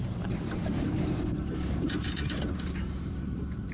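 A boat's motor humming steadily, with wind on the microphone. About two seconds in comes a quick run of sharp clicks and rattles.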